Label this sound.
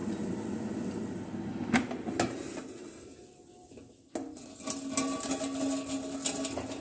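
frying food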